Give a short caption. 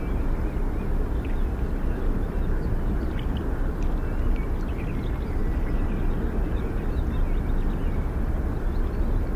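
Steady low outdoor background rumble.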